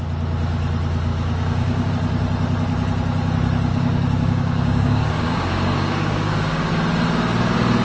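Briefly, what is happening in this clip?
Detroit Diesel 8V71 two-stroke V8 diesel running at idle in a cab-over truck.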